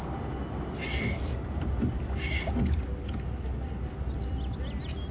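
Steady low rumble of wind and water on an action camera's microphone on a kayak, with three short hissing bursts about a second and a half apart early on.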